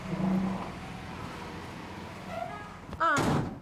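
About three seconds in, a door thuds together with a short, loud exclamation from a voice.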